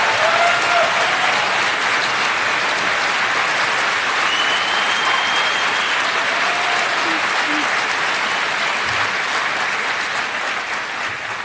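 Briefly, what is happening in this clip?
Large audience applauding with scattered cheers and whoops.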